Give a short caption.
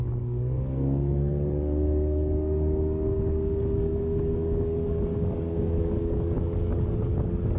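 Small-boat outboard motor pushing an aluminium jon boat along.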